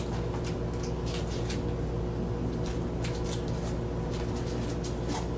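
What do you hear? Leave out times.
Light clicks and crinkles of vinyl record sleeves being handled off camera, over a steady low electrical hum in the room.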